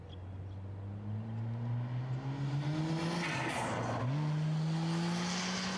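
Toyota JZX90 Mark II Tourer V's 1JZ-GTE twin-turbo straight-six accelerating past, its intake open to a pod filter. The engine note climbs, falls with an upshift about four seconds in, then climbs again. A burst of hiss comes just before the shift.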